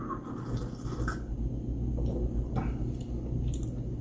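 A faint sip of hot chocolate from a mug in the first second or so, followed by a few faint clicks.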